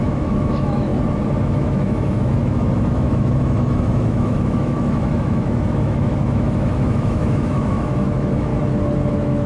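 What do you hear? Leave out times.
Volvo B7TL double-decker bus under way: its six-cylinder diesel running with a loud, vacuum-cleaner-like whine from the engine cooling fan. The whine holds a steady pitch.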